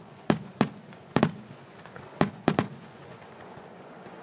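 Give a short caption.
Aerial firework shells bursting in a fireworks finale, each burst a sharp bang.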